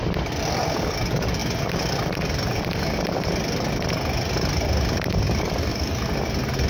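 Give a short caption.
Bicycle ride heard from a bike-mounted camera: a steady rushing noise over a low rumble.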